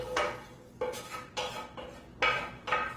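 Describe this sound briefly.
A kitchen utensil scraping and knocking against a dish.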